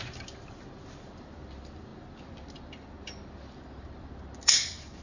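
Plier-style dog nail clippers cutting through a toenail: one sharp snap near the end, after a couple of faint clicks.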